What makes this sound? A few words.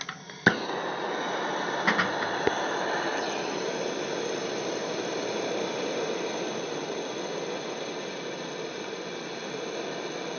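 propane torch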